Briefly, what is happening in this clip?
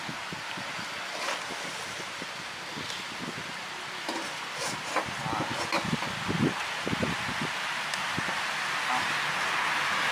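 A little cooking oil heating in a large aluminium stockpot.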